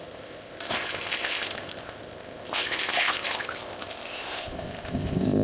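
Water splashing and trickling in two short stretches over a steady low hum from the boat, with a louder low rumble near the end.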